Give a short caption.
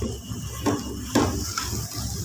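A metal spoon scraping and knocking against an aluminium pot while stirring thick, grainy cracked-wheat porridge: a handful of irregular scrapes and clinks.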